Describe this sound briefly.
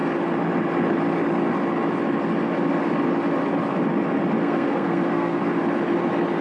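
Vitacci XMT 250 motorcycle engine running steadily at highway cruising speed, about 62 mph.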